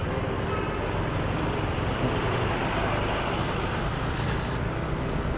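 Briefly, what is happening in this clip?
Steady riding noise of a KTM Duke 390 motorcycle on a wet road: its single-cylinder engine running under a hiss of tyres on wet tarmac.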